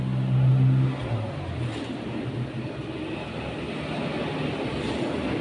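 A passing motor vehicle: a low engine hum, loudest about half a second in, that drops in pitch, then a steady rushing noise.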